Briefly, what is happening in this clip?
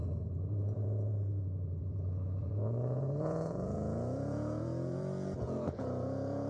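2002 BMW 540i Touring's 4.4-litre V8.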